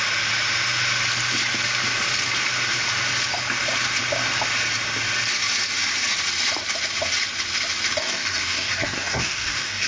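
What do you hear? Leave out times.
Steady rush of cold water pouring over an opened, powered-on hard disk drive.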